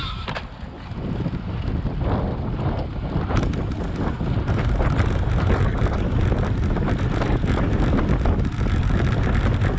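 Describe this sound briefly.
Wind rushing over the microphone of a camera on a moving road bike, a steady low rumble.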